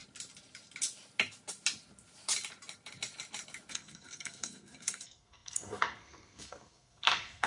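Small metal parts clicking and clinking as the factory shifter of an Infiniti G-series manual transmission is unbolted and worked loose by hand. There is a steady scatter of light ticks, with a few louder clacks about six seconds in and again near the end.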